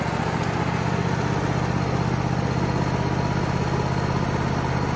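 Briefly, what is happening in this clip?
Wood-Mizer LT35 portable bandsaw mill running.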